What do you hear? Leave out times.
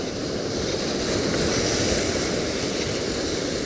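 Ocean surf washing in and churning over the rocks, a loud, steady rush of whitewater.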